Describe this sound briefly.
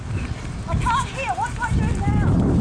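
Hoofbeats of a horse moving on a sand arena, with background calls or voices.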